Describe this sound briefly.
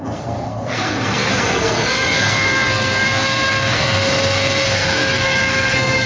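A faint low hum.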